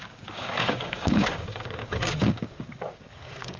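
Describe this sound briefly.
Irregular knocks and thuds of gear being unloaded from a canoe.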